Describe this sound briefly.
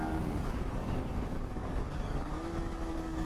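Yamaha R15M single-cylinder 155 cc engine running at a steady cruising speed under heavy wind noise on the microphone.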